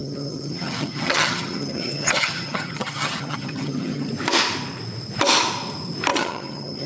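Hatchet chopping and splitting well-dried hardwood firewood on a stump: about seven sharp wooden knocks at uneven intervals.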